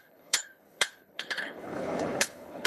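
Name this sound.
hammer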